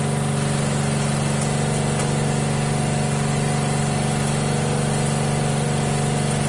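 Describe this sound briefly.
Simplicity Regent lawn tractor's swapped-in 12 hp Craftsman engine running at a steady speed.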